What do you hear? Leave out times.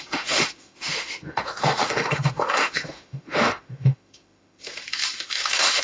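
Upper Deck Credentials hockey card pack wrappers being crinkled and torn open by hand, in irregular bursts of rustling with short pauses between them.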